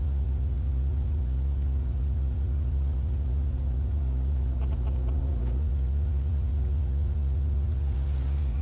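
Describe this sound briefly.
Steady electrical mains hum: a constant low drone with a ladder of higher overtones, unchanging throughout.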